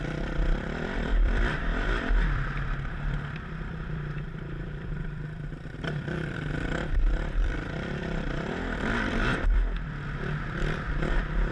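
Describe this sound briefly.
Four-stroke single-cylinder dirt bike engine ridden on a dirt track, its revs rising and falling with the throttle, heard from a helmet-mounted camera. Heavy low thumps hit the microphone several times.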